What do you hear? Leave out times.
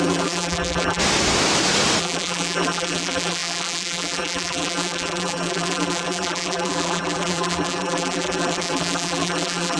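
Hurricane Sandy's storm wind rushing through trees and buffeting the microphone.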